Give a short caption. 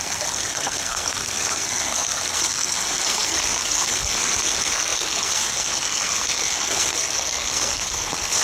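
Shallow snowmelt stream babbling steadily as it flows over its bed.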